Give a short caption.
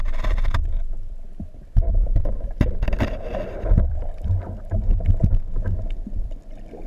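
Water heard through an action camera's waterproof housing.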